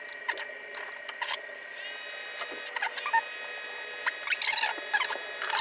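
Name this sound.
handling noise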